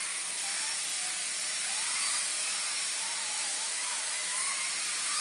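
Vacuum cleaner running steadily, its hose and turbo brush nozzle being drawn over a dog's coat, with a faint whine that wobbles up and down in pitch as the nozzle moves.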